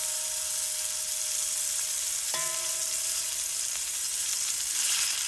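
Beef eye round roast sizzling as it browns in hot olive oil in a stainless steel pot. Metal tongs clink against the pot once about two and a half seconds in, leaving a ringing tone that fades over a second or so.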